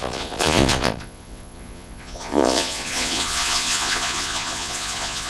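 A door thuds shut about half a second in; then, after a clunk of the handle about two and a half seconds in, a toilet flushes with a steady rush of water.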